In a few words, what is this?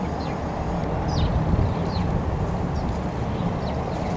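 bird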